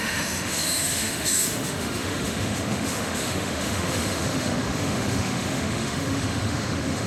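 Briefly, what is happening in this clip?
A Norfolk Southern GE AC44C6M diesel locomotive passing close by.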